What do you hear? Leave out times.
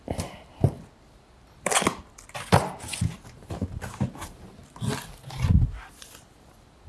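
Unboxing noises from a monitor's cardboard box and plastic packaging: irregular rustling, crinkling and tearing of plastic wrap and cardboard flaps as the parts are pulled out.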